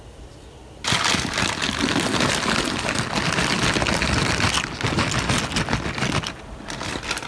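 Plastic bag of dry pasta crinkling and rustling as the pasta is shaken out into a pot of water. It starts about a second in, runs for about five seconds, then goes on more faintly for a little over a second before stopping.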